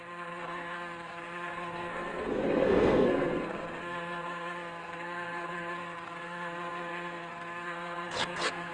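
A steady buzzing drone with many overtones, swelling louder about two and a half seconds in, with two sharp clicks near the end before it cuts off suddenly.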